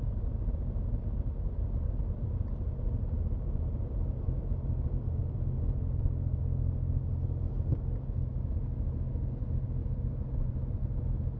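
A DeLorean DMC-12's PRV V6 running steadily at low revs while the car cruises slowly, a steady engine drone over road rumble.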